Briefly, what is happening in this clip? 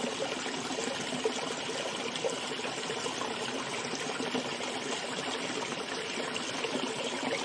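Shallow stream flowing over stones, a steady trickling rush of water.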